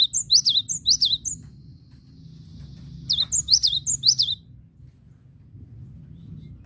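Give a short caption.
A cinereous tit sings three bouts of repeated high whistled phrases.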